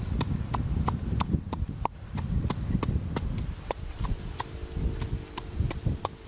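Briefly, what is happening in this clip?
Wooden pestle pounding in a wooden mortar.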